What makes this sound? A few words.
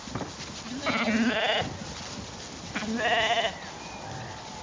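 lamb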